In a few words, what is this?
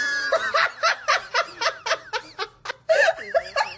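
laughter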